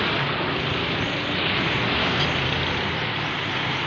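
Steady street traffic noise, vehicle engines running and passing with a constant hum.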